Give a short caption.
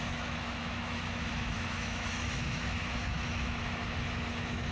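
Farm machinery engine running steadily at constant speed: the tractor and tomato harvester at work. It is a continuous low hum with a mechanical rush over it.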